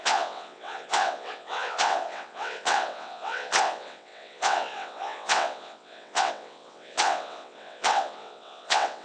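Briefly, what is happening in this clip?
A crowd of men doing matam, beating their bare chests with open palms in unison.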